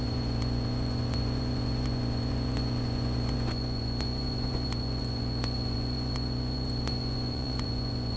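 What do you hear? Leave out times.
Steady electrical hum with faint static on the aircraft's headset/intercom audio feed, made of several fixed pitches. Faint ticks repeat at a regular pace.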